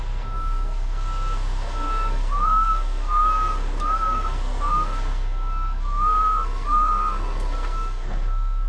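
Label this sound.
semi truck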